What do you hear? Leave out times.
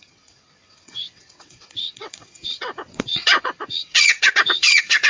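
Grey francolin calling.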